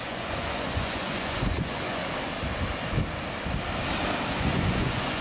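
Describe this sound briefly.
Ocean surf breaking and washing against the rocky shore where lava flows into the sea, with wind buffeting the microphone. The noise swells and falls with each wave.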